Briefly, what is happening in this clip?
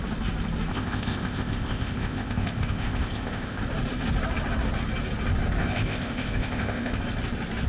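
City street noise of traffic, steady throughout.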